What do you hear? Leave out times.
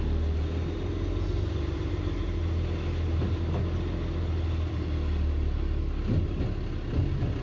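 Dump truck's diesel engine running slowly, heard inside the cab as the truck creeps forward onto a scale.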